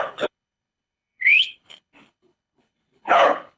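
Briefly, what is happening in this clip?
Dog barking in repeated bursts of short barks during rough play, with brief pauses between bursts.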